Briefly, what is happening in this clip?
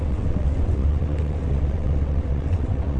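Boat engines rumbling low and steady.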